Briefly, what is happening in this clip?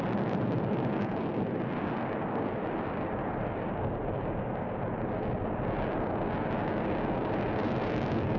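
An F-22 Raptor's twin Pratt & Whitney F119 turbofans in flight: a steady, loud jet roar.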